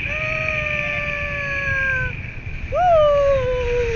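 A person's voice in long, drawn-out wordless calls: two held notes that sag slightly in pitch, then a louder one about three seconds in that swoops up and slides slowly down, over steady wind rush.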